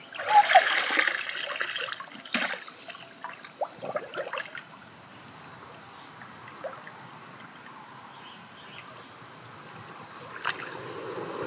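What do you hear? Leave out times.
Shallow pool water splashing and trickling as hands grope through it and the mud beneath for mussels.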